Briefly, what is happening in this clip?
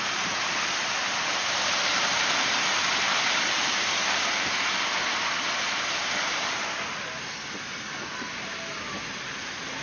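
Car driving over a hail- and slush-covered road, heard from inside the cabin: steady tyre and road noise.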